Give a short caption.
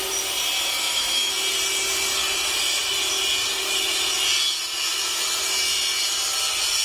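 DeWalt track saw running along its guide rail, making one long, steady straight cut through a large sheet panel.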